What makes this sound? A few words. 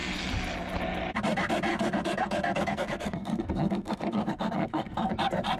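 drill and saw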